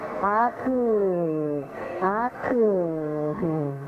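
A person's voice giving two long wordless calls, a drawn-out "aak", each jumping up and then sliding down in pitch for more than a second.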